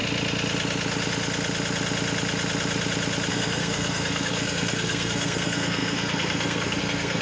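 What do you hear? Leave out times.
Massey Ferguson 135's three-cylinder diesel engine idling just after a cold start in hard frost without preheating.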